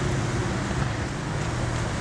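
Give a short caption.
City road traffic.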